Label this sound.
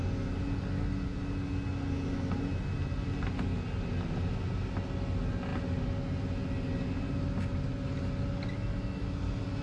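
diesel engine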